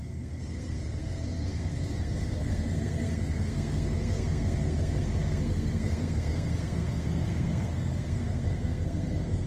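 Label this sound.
truck engine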